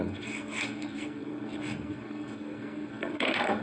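Lengths of PVC electrical conduit and a spring bender being handled on a wooden table: a few light clicks, then a louder hollow clatter of pipes knocking together about three and a half seconds in, over a steady low hum.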